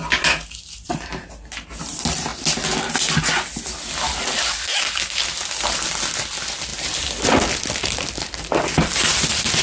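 Cellophane shrink-wrap being torn and crinkled off a cardboard jigsaw puzzle box: a dense, irregular run of plastic crackling and ripping that starts about half a second in, with a few sharper snaps.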